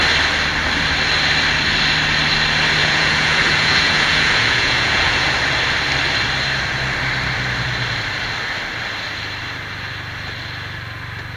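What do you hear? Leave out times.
2018 Can-Am Spyder F3S's Rotax 1330 three-cylinder engine running at cruising speed, heard from the rider's seat under wind and road rush on the microphone.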